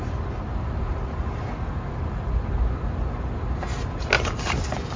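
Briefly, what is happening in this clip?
Paper sticker sheets being handled.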